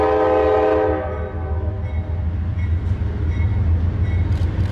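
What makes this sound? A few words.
freight train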